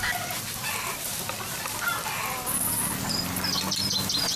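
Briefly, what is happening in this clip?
Chickens clucking.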